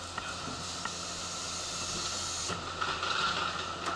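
Steady hiss of compressed air released by a JR Central 383-series limited express train standing at the platform, cutting off a little over halfway through. Near the end come light metallic clatters and one sharp knock as a portable boarding ramp is set at the train door.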